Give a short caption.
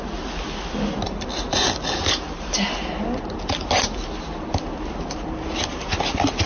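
Utility knife blade cutting and scraping through packing tape and cardboard on a shipping box, in irregular scrapes and sharp clicks.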